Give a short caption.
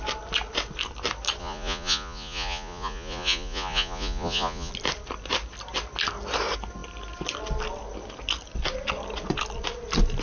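Close-miked eating by hand: steady chewing and wet lip smacking, full of irregular sharp mouth clicks, as a person eats rice with dal, mashed vegetables and egg curry.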